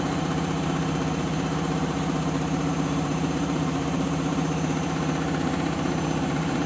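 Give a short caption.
Candy GrandO Vita front-loading washing machine on its final spin at up to 1200 rpm, a steady motor and drum hum.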